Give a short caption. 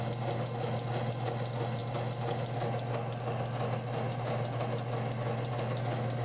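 Whirlpool appliance's motor and belt drive running.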